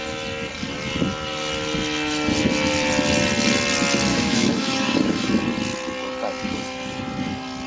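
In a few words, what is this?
model airplane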